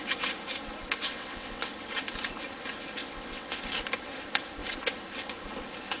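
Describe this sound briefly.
A paper banknote crinkling as it is unfolded and smoothed between the fingers: a string of small, irregular crackles over a steady hiss.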